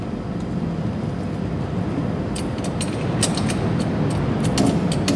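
Steady low machine hum, with a run of short metal clicks and knocks from about two and a half seconds in as the steel bottle jack and its pump handle are fitted and set in place.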